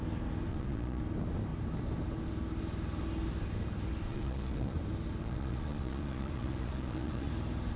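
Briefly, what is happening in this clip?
An engine running steadily at a constant speed, with no change in pitch.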